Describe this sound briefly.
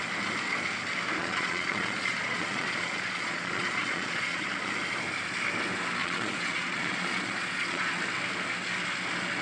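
Motorised knapsack sprayer running steadily, its pump forcing anti-termite chemical through the hose and out of a rod lance pushed into the soil, with a steady hiss of liquid.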